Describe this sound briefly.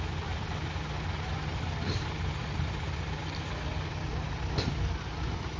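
Diesel engine of a hydra mobile crane working under load as it lifts an overturned truck, a steady low drone.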